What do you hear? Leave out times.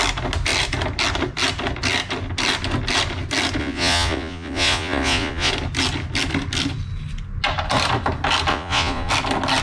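Socket ratchet clicking rapidly as the 10 mm bolts holding the air intake snorkel are unscrewed.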